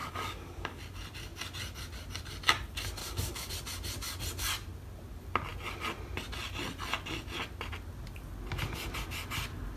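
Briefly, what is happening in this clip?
Pastel scraping over rough watercolour paper in quick repeated strokes.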